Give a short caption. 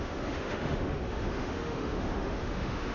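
Sea surf breaking and washing over rocks, with wind buffeting the microphone.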